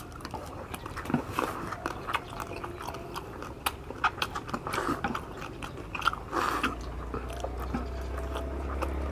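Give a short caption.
Two people eating fast: chewing, slurping rice noodles and biting crunchy roast pork, with many short crunches and clicks scattered throughout.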